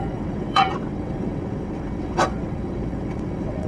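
Three light metallic clinks and knocks from a 2.5-inch hard drive on its tray and its metal external enclosure case being handled and fitted together; the second, just under a second in, is the loudest.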